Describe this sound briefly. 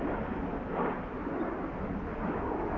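Steady distant rumble of two fighter jets flying overhead, mixed with wind buffeting the microphone.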